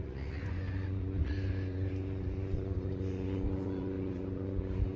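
Outdoor ambience on a beachside walking path: a steady low hum from a distant engine runs throughout, with short bird calls over it and the irregular thuds of footsteps.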